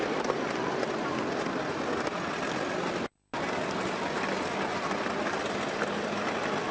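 Busy city street ambience: a steady wash of traffic and crowd noise with people's voices talking, recorded on a camcorder microphone. About three seconds in, the sound cuts out completely for a fraction of a second, then resumes.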